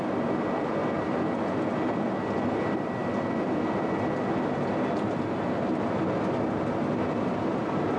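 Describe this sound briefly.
Queensland Rail electric Tilt Train running at speed, heard from the driver's cab.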